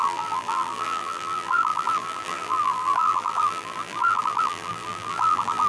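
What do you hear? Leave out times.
Zebra dove (perkutut) cooing.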